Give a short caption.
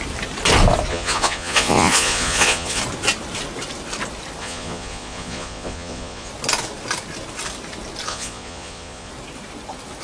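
Raccoons crunching dry food, with scattered sharp clicks and crunches in short runs.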